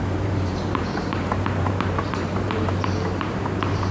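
Tennis ball bounced repeatedly by a player before serving, a dozen or so sharp taps at about three a second, over a steady low hum.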